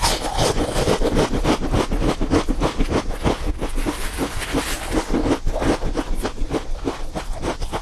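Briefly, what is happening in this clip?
Close-miked chewing and crunching of stacked potato chips: a dense, irregular run of crisp crackles.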